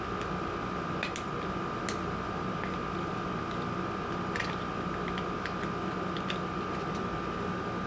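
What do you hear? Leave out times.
Steady hum of a fan or air-conditioning unit, with a constant high whine over it, and a few faint clicks of a fishing lure being handled.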